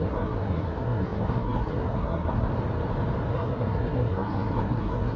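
Steady background rumble with a faint hum, without any distinct events.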